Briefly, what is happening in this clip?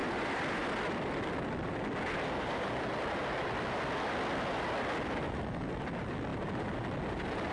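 Freefall airflow buffeting the microphone of a skydiving camera: a loud, steady rush of wind noise that never lets up.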